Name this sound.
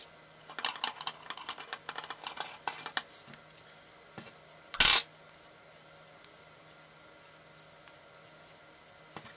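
hex key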